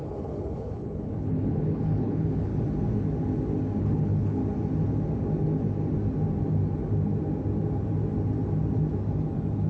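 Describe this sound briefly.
Cabin sound of a de Havilland Canada Dash 8-200 twin turboprop.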